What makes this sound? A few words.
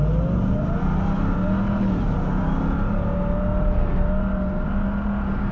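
truck engine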